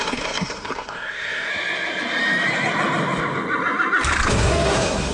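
Carriage horses' hooves clip-clopping with a rattle, then a horse neighing, loudest from about three and a half seconds in.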